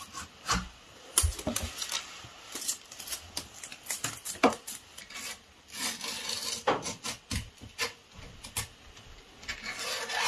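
Hands fitting a mesh grease filter panel with hook-and-loop strips into a cabinet range hood: scattered light knocks and clicks with rubbing, and two longer rasping scrapes about five and a half and nine and a half seconds in.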